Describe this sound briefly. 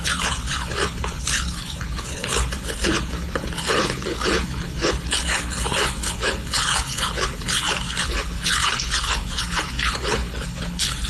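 Frosty ice being broken off in small pieces and bitten and chewed: a dense, continuous run of quick crunches and crackles.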